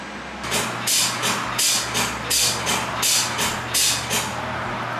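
A quick series of about eight short hissing bursts, roughly two a second, over a steady low hum; they stop about a second before the end.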